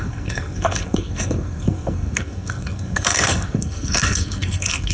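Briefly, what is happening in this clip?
A schnauzer chewing raw broccoli.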